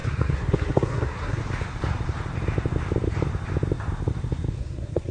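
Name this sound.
rocket engine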